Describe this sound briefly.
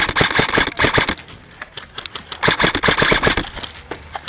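Airsoft rifles firing on full auto.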